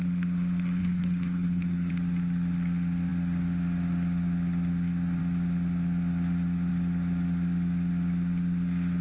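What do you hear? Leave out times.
Ultralight trike's engine and pusher propeller droning steadily in cruise flight: a constant low hum with a hiss of rushing air over it.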